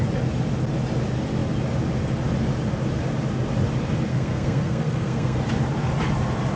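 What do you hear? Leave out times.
Road traffic on a busy wet street: a steady low rumble.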